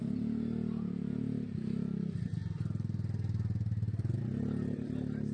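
A small engine running close by, steady and loud, its pitch shifting a little up and down.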